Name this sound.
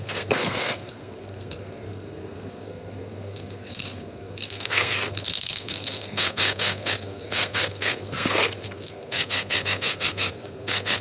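rubbing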